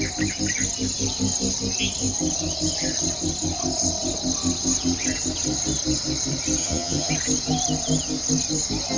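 Steady high-pitched insect chorus with a few short bird chirps over it, and a low, evenly repeating pulse underneath.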